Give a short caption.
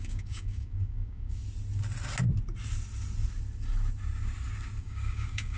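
Hands handling and rubbing blocks of polystyrene foam on a work table: short scraping rustles.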